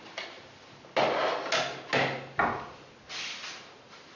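Plastic VHS cassette being handled and loaded into a player: a quick run of four clunks and knocks about a second in, followed by a short rustle.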